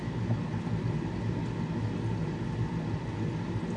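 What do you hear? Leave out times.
Steady low hum with a hiss over it from the aquariums' running equipment in a fish room, unchanging throughout.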